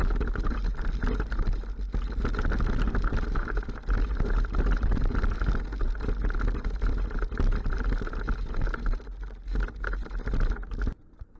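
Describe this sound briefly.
Wind buffeting the microphone of a bike-mounted camera while riding a mountain bike over trail, a loud rumbling noise with rattle from the bike.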